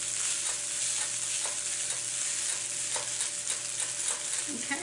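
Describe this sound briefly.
Fried rice sizzling in a hot oiled wok while a spatula stirs and scrapes through it.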